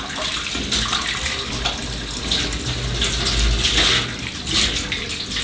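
Kitchen tap running into a sink while dried apricots and prunes are rinsed by hand under it, with small clicks and splashes from the handling.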